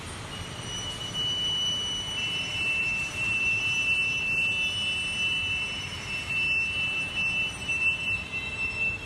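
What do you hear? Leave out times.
Metro train rumbling.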